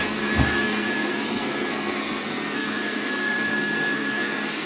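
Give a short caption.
Xiaomi S10+ robot vacuum running steadily: a constant whir with a thin high whine over a low hum.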